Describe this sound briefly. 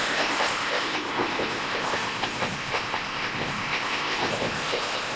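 JNR 80-series electric train, motor car MoHa 80342, running along the line: a steady rush of running noise with the clickety-clack of wheels over rail joints.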